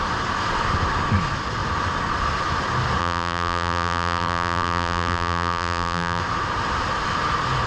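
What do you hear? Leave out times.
Steady rush of whitewater from a standing river wave foaming around a surfing whitewater kayak.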